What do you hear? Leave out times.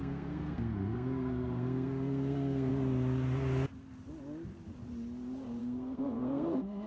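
Off-road race vehicles' engines revving up and down as they bounce through whoops on a dirt track.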